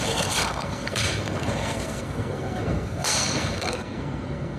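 A few sharp knocks or clacks, the loudest about three seconds in, over steady background noise.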